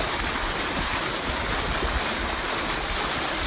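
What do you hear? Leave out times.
Lake water splashing and churning steadily around a horse moving through it, a continuous rushing noise with a low rumble underneath.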